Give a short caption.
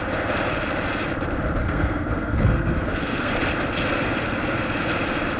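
Yamaha XT600E's air-cooled single-cylinder four-stroke engine running steadily while the motorcycle cruises.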